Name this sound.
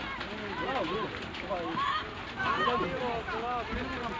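shouting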